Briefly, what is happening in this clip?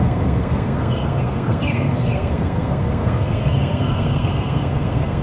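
Wild birds calling and singing, with several runs of quick, repeated downward-sweeping whistled notes and a few short trills, over a steady low rumble.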